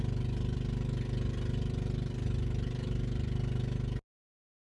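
Engine of a small outrigger boat running steadily with a fast, even beat, loud and close. It cuts off suddenly about four seconds in.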